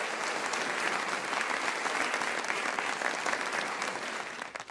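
Crowd applause: dense, steady clapping of many hands that dies away near the end.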